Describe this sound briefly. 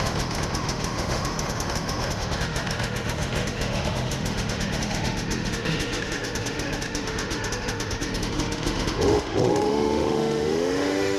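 Stihl FS 260 C brushcutter's two-stroke engine idling.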